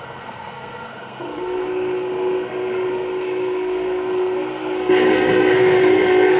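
An O scale Union Pacific Big Boy model's sound system blows a long, steady steam whistle, starting about one and a half seconds in, over the rumble of the model train running on the track. About five seconds in the running noise becomes abruptly louder.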